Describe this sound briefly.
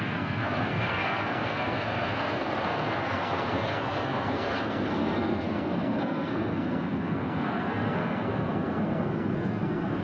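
Boeing 767-300's twin jet engines at takeoff thrust, loud and steady as the airliner rolls, lifts off and climbs away.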